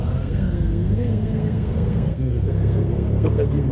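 A steady low rumble with people talking over it, the voices clearest in the first second and a half.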